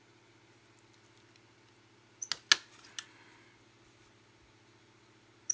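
A few sharp clicks and taps from small craft tools and materials handled on a table: a cluster of three about two and a half seconds in and two more near the end, over a low steady hum.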